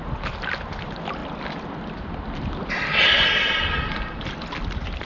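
Water sloshing and gurgling against a camera in the water, with scattered small clicks and splashes. About two and a half seconds in, a louder whistle-like hiss rises suddenly, lasts about a second and a half, then fades.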